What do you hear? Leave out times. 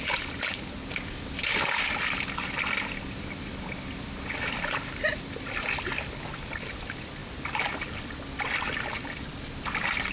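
Rubber boots stepping in wet mud and shallow puddle water: irregular squelching, sucking and splashing steps.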